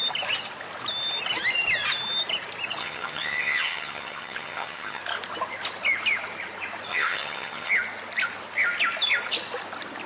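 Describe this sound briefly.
Songbirds calling and singing.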